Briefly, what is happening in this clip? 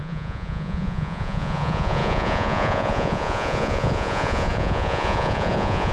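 Passenger train passing at speed.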